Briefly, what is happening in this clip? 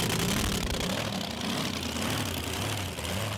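Mega truck engine running hard.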